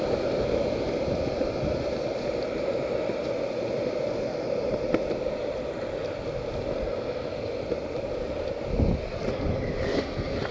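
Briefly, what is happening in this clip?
Longboard wheels rolling over rough, cracked asphalt, a steady rumble.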